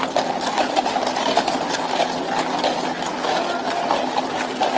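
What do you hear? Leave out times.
Steady outdoor crowd ambience with many small scattered clicks and jingles, among them the hooves and harness of horses standing and shifting about.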